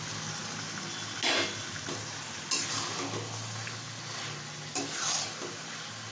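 Metal spatula stirring raw mutton pieces through sizzling spice paste in a metal kadai, with a steady sizzle and a low hum underneath. Three sharper scrapes of the spatula against the pan stand out, the loudest about one and a half seconds in.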